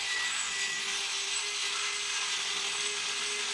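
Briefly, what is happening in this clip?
Electric drill boring into a broken metal bolt in a scooter engine casing: a steady run of the drill motor and the bit grinding through the metal.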